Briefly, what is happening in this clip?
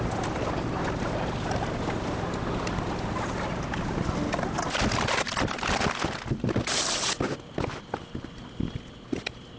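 Clatter and handling noise from food prep.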